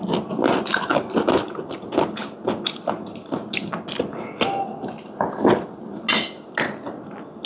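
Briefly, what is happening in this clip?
Close-up biting and chewing of crispy fried pork skin.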